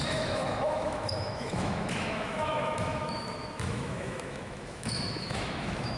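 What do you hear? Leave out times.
Basketball bouncing on a sports-hall floor as players dribble and move during a game, with repeated sharp bounces among players' voices and shouts echoing in the hall.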